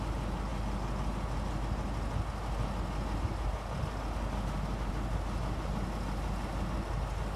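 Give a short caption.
Class 43 HST power car's MTU diesel engine idling steadily at a standstill: a continuous low rumble.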